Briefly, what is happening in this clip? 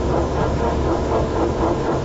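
Montgomery Ward Signature 2000 top-load washer running with a steady hum and a fast, even pulse, with a few faint high squeaks now and then.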